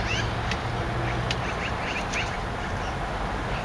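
Birds chirping faintly in short, quick calls over a steady low background hum, with a few faint ticks.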